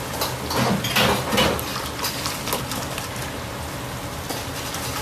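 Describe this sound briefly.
Metal ladle clanking and scraping against a 50 cm iron wok as pork slices are stirred through hot oil, over a steady kitchen hum.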